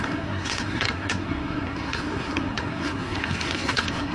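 A small foil-and-plastic tea sample pouch being handled in the hands: a scattering of short, sharp clicks and crinkles about once or twice a second over a faint steady hum.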